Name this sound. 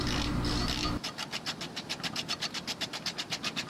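ratchet wrench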